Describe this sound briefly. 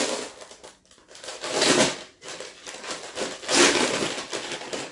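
Brown kraft-paper packet being opened and unfolded by hand.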